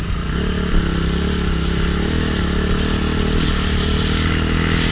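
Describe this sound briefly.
Off-road trail motorcycle engine running under load, its pitch rising and falling again and again as the throttle opens and closes over rough ground. A few sharp clicks cut through it.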